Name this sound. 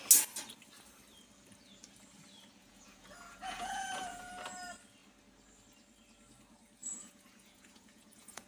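rooster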